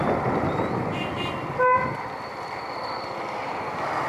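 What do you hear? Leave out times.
Short vehicle horn toots in traffic.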